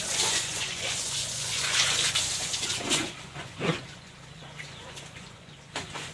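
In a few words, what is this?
water spray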